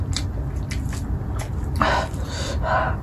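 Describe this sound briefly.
Close-up eating sounds of a person chewing mouthfuls of rice and pork curry eaten by hand.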